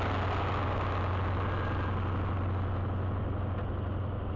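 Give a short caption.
High Speed Train passing at low speed.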